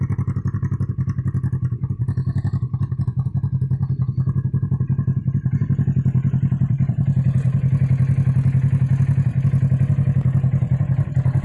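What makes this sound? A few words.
UTV engine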